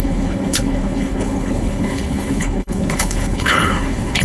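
People biting and chewing pizza, with scattered small mouth clicks and a short crunchy patch a little before the end, over a steady low hum inside a vehicle cabin.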